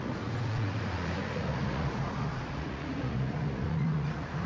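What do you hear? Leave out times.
Street traffic: car engines running and passing by close, over a steady city background noise.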